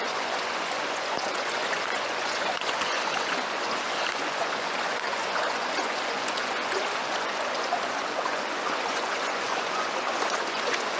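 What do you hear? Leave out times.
Swift river current rushing in a steady wash of water noise.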